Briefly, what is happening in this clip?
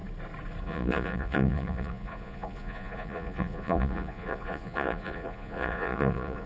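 Choppy water slapping against the side of a small boat and a large flag flapping in the wind close by.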